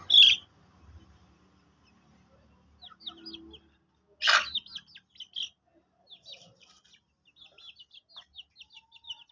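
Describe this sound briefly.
Chickens.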